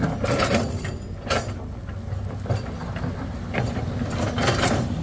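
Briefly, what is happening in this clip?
Hydraulic excavator's diesel engine running under load as the bucket pushes and scrapes loose soil and rock, with scattered knocks and clanks of stone and steel.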